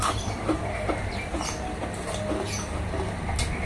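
A few sharp crunches from someone biting and chewing a crispy tumpi cracker, a fried mung-bean fritter chip, over a steady low rumble.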